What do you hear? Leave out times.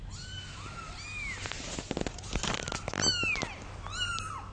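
Young kittens mewing over and over.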